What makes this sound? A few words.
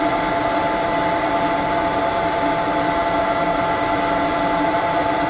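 laser engraver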